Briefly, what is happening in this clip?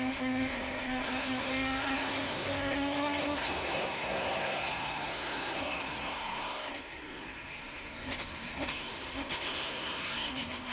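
Porsche race car engine heard from inside the cockpit, running hard at high revs.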